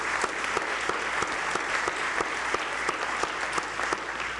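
Audience applause: many people clapping together, dying away near the end.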